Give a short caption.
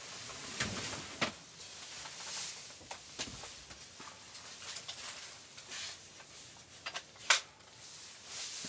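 Camping gear being handled and packed by hand: a string of clicks, knocks and clatters of hard plastic crates and small items, with fabric rustling between them.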